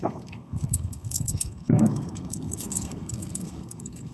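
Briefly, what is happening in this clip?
Metal dog-collar tags jingling lightly and irregularly as a dog moves about, over rustling handling noise.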